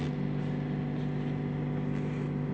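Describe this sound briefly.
Heavy truck's diesel engine idling steadily, heard up close at the open engine bay, with a few brief knocks.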